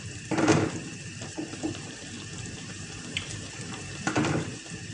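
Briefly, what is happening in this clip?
Kitchen clatter.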